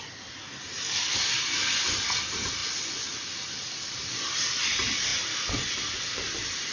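Ground chicken sizzling in a frying pan over a gas burner: a steady frying hiss that swells about a second in, with a few dull bumps.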